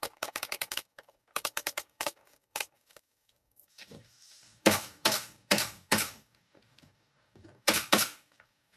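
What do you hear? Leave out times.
Pneumatic staple gun driving staples into a corrugated cardboard box, sharp shots in quick runs of several at a time.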